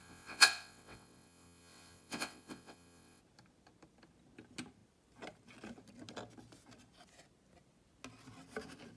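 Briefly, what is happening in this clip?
A 45 rpm vinyl single being handled on a turntable and turned over to its other side: scattered knocks and rubbing.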